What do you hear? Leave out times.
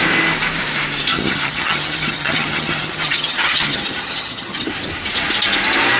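Renault Clio Rally5's turbocharged three-cylinder engine heard from inside the cabin.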